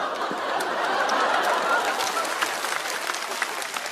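Studio audience laughing and applauding in reaction to a joke, the clapping growing more distinct toward the end.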